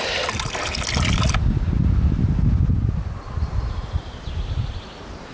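Thin stream of spring water falling from a metal spout into a stone fountain basin, trickling and splashing. It cuts off abruptly about one and a half seconds in, and a low rumble follows, fading over the next few seconds.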